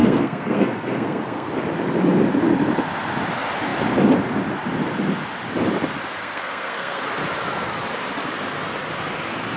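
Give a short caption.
Cars driving past on a road over steady traffic noise.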